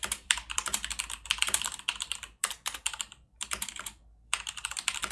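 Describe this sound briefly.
Typing on a computer keyboard.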